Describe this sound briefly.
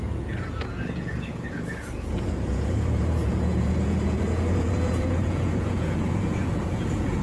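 A city bus's engine running, heard from inside the bus as a steady low drone.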